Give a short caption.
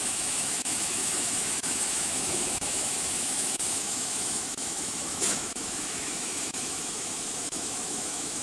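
Automatic two-station keg washer running its wash cycle.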